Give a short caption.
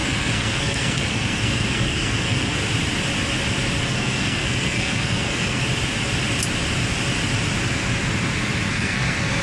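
Steady rushing noise of cooling fans and air conditioning in a telecom equipment room, with a low hum and a faint steady whine underneath.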